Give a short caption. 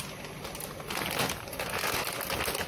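Irregular knocks and clatter from kitchen work: a pan and bell peppers being handled and set down on the counter, some knocks in quick clusters, over a faint steady hum.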